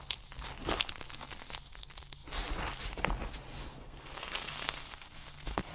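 Hands digging into and squeezing crushed gym chalk powder and crumbled chalk pieces: soft, irregular crunching and crackling as the chunks break and the powder packs.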